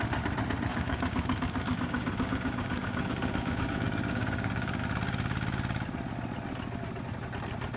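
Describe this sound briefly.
Single-cylinder diesel engine of a Kubota ZT120 two-wheel walking tractor running under load while hauling a trailer of rice sacks, with steady rapid firing beats.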